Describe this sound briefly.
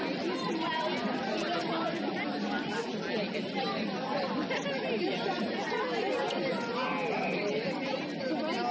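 Many people chattering at once, with no single voice standing out, and a few sharp knocks among the talk.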